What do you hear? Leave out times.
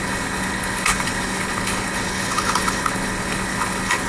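Small sharp clicks and ticks of screws and a screwdriver working in a plastic computer mouse shell as it is screwed back together.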